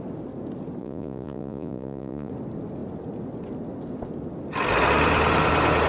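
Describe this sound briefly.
Steady low rumble of wind in a snowstorm.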